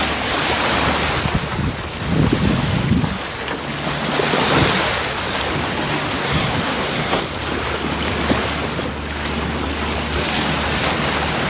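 Sea water rushing and splashing along the hull of a moving sailboat, with wind buffeting the microphone. The splashing swells louder twice, about two and four seconds in.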